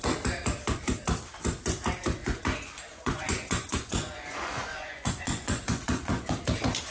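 Hammer tapping a chisel to tuck the carpet edge into the doorway transition: quick taps, about five or six a second, with a short pause a little past halfway.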